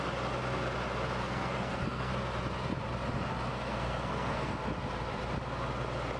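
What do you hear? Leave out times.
The diesel engine of a 2004 New Holland TS115A tractor, running steadily up close.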